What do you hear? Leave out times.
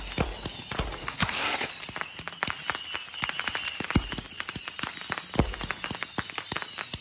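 Aerial fireworks going off.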